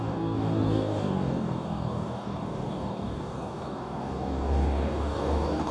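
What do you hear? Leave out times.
Street traffic: engines of passing motor vehicles growing louder and fading against a steady road hum.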